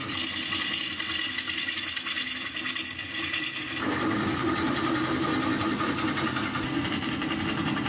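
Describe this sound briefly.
Bowl gouge cutting a large spinning green elm bowl on a wood lathe: a fast, rattling cutting noise with ringing tones that slide downward in pitch.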